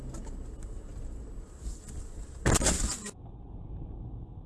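Car driving, heard from inside the cabin: steady low road and engine noise, with a sudden loud burst of noise lasting about half a second just before the middle. After it the car sound goes on quieter and duller.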